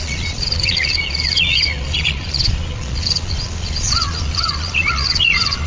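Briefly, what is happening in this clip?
Crickets chirping in a fast, even train of pulses, with small birds calling over them in short quick notes and a low steady rumble beneath. The cricket trill breaks off briefly a few times.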